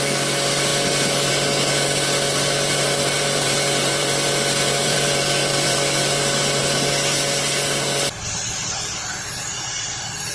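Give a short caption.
A scroll saw runs steadily as it cuts a wooden block.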